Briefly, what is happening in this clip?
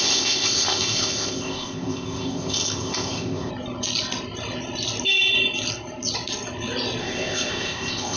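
Eating sounds: a metal spoon and fork clicking and scraping against a plastic tub and rustling a plastic bag of noodles, with chewing, over a steady low hum.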